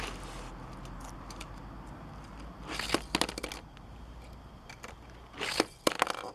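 Hot Wheels die-cast toy car clicking and clattering against an orange plastic track as it is set down and rolled. There are three clusters of sharp clicks: near the start, about three seconds in, and about six seconds in.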